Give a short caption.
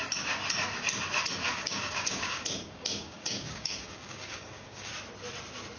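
A hand tool worked against a wall.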